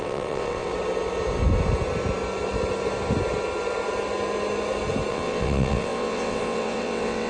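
Heat gun and power inverter fans running steadily while the inverter pulls close to 100 amps from a 12 V lithium battery. A faint whine slowly rises in pitch, and there are a few dull knocks.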